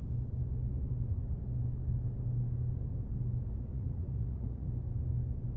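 A steady low rumble with a constant deep hum under it, unchanging throughout.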